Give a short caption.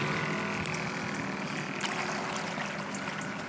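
A scratch-built radio-controlled model pilot boat running on the water: a steady motor hum with water wash.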